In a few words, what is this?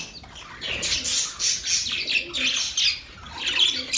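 budgerigar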